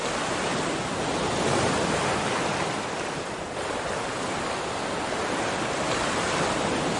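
Steady rush of churning water from a boat's wake under a wakeboard, an even hiss with no pauses.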